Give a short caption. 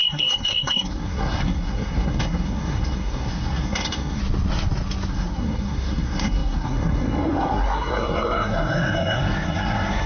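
Turbine helicopter, played at double speed so everything sounds higher.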